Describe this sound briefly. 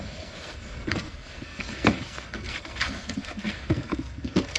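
Plastic gear-handling sounds: a bucket lifted out of a plastic bike crate and things shifted about inside it, in scattered knocks, clicks and rustles.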